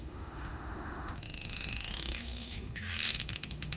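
Pink plastic comb drawn through hair and over the scalp close to the microphone: a high, rasping run of rapid ticks from the comb's teeth, starting about a second in and lasting under two seconds, then a second shorter stroke.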